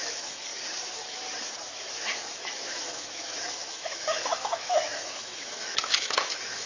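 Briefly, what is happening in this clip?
A wind-up walking skeleton toy's clockwork mechanism running as it walks across a hard tabletop, against a steady background hiss with faint voices.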